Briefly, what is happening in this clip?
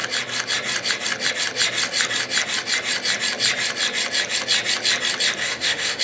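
Steel burnisher rubbing back and forth over the pivot of a Hamilton 992 third wheel as it turns in a Jacot tool, in quick, even strokes, one after another. The burnishing polishes scoring off the pivot to cut its friction.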